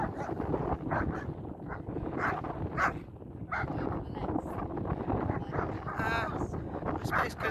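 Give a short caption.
German Shepherd dogs barking, growling and yipping as they play-fight.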